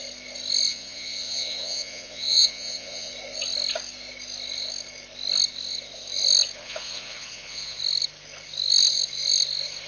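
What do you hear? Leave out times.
Frogs calling at a waterhole: short, high-pitched chirping calls repeating one after another, over a steady low hum.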